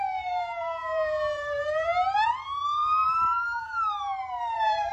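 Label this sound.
ambulance siren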